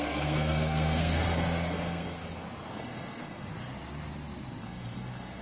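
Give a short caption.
Loaded light diesel truck climbing a steep grade, its engine note rising as it comes closer.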